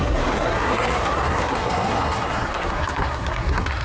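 Steady outdoor traffic noise with a low rumble, then footsteps from about two seconds in.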